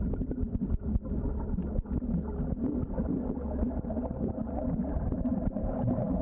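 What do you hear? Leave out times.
Underwater sound picked up by a snorkeler's camera: a steady motor-like drone carried through the water, with many scattered faint clicks and crackles.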